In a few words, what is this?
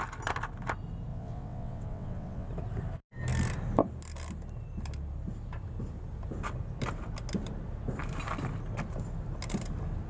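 lug nuts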